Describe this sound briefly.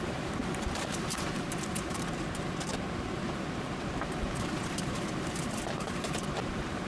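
Sliced beef and onions sizzling in a frying pan, with the metal tongs clicking and scraping against the pan as the meat is turned.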